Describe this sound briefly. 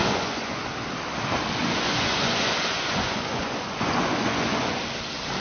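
Wind buffeting the microphone in gusts.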